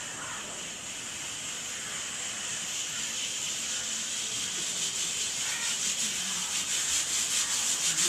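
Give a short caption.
Aluminium pressure cooker with a weighted whistle building to a whistle.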